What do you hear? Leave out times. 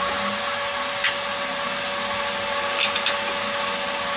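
Fadal CNC vertical milling machine running its cycle: a steady machine hum with scattered clicks.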